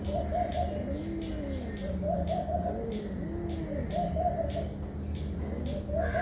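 Insects, crickets by their sound, chirping steadily in a high pulsing trill, a few pulses a second. Over them, low rising-and-falling calls recur every couple of seconds.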